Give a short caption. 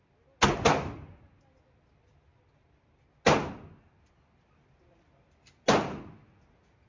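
Handgun shots on an indoor range: five shots.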